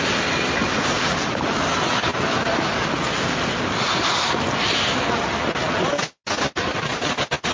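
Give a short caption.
Street ambience through a phone microphone.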